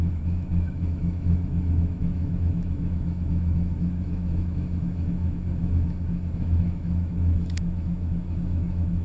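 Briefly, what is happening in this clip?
Train running, heard from inside the carriage: a steady low rumble of the ride.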